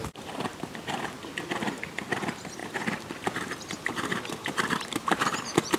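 Hoofbeats of a ridden Holsteiner gelding on a sand arena, a run of dull irregular thuds as the horse trots and canters.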